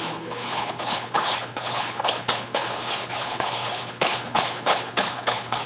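Paintbrush scrubbing paint across a painting panel in quick, irregular strokes, with one longer swish near the end. A faint steady low hum runs underneath and stops near the end.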